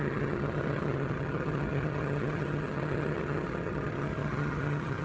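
KTM single-cylinder motorcycle engine running at steady revs, with no change in pitch.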